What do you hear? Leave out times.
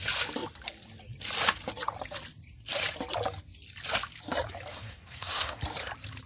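Shallow muddy water trickling and sloshing along a ditch.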